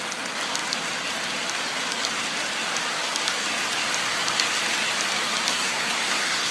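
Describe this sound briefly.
Model train rolling past on its track: a steady hiss of wheels on the rails.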